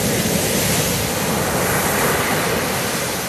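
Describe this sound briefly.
Ocean surf breaking on a sandy beach and washing around boulders.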